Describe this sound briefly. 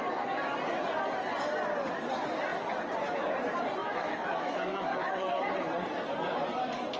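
Overlapping chatter of many people talking at once in a busy covered market hall, with no single voice standing out.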